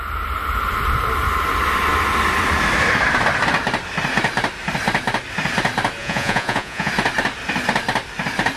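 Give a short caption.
Passenger train passing at speed close by.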